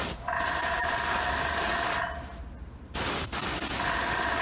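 Airbrush spraying in bursts of hissing air, with a whistling tone inside the hiss. One burst lasts nearly two seconds, and after a pause of about a second another begins about three seconds in.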